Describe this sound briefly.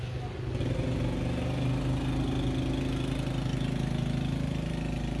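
Small motorbike engine running as the bike pulls away.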